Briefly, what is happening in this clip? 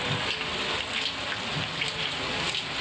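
Meat and tomato sauce sizzling and bubbling in a hot metal wok, a steady crackling hiss, with scattered clicks and scrapes of a spatula in the pan and a low hum that comes and goes.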